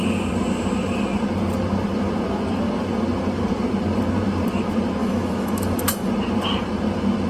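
Steady low hum of a running appliance motor, with a sharp click about five and a half seconds in.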